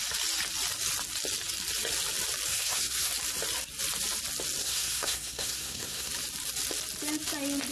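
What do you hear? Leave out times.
Sliced onions sizzling as they sauté in hot oil in a nonstick wok, with a steady frying hiss and small ticks and scrapes as a wooden spatula stirs them.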